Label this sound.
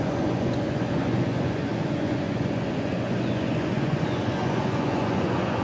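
ambient noise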